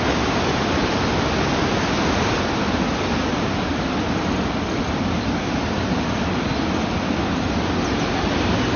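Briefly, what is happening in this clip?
Big ocean surf breaking and white water washing toward shore: a steady, unbroken rush of water noise.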